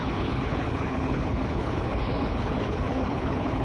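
Kashima Rinkai Railway diesel railcar idling while stopped, a steady engine hum with a constant low drone.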